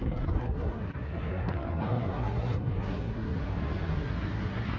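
Heavy free-fall wind rushing and buffeting over an action camera's microphone in a skydive: a loud, steady roar, strongest in the low end.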